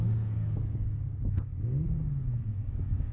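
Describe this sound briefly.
Historic one-litre Formula 3 race cars' high-revving four-cylinder engines passing on the circuit.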